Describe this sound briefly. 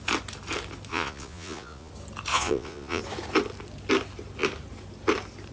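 Biting and chewing of packed cornstarch chunks.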